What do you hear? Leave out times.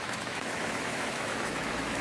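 Rain falling steadily onto waterlogged ground: a dense, even hiss of drops splashing on standing water.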